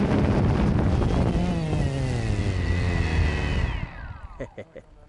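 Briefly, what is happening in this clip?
DJI Phantom 2 quadcopter's four electric motors and propellers running steadily at a hover, a loud even hum heard from the drone's own mounted camera.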